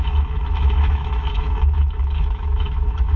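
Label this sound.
ATV engine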